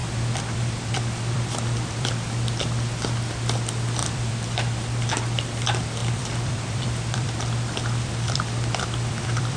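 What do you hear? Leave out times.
Greyhound licking the inside of a dog ice-cream cup, giving irregular wet tongue clicks and smacks. A steady low hum runs underneath.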